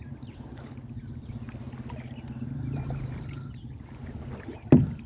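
Small boat's motor running with a steady low hum, with a single sharp knock against the boat about four and a half seconds in.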